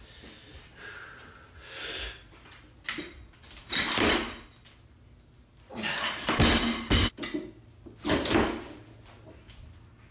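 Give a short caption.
Barbell loaded with heavy bumper plates being dropped and set down on a lifting platform between snatches.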